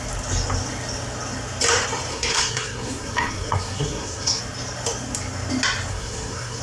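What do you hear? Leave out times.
A spoon scooping soaked-bread pudding mixture from a bowl into aluminium foil trays: irregular clicks and light scrapes of the spoon against the bowl and the foil.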